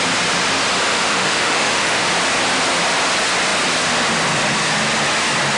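Modified pulling tractor at full throttle, dragging the weight-transfer sled down the track. The engine noise is very loud and steady, a dense roar with a faint low engine hum underneath.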